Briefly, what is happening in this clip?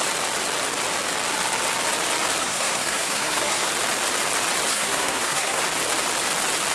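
Steady, loud rush of wind over a motorcycle-mounted camera at high speed, largely burying the Yamaha sport bike's engine, whose note can be heard faintly rising in pitch a few times as it pulls through the gears.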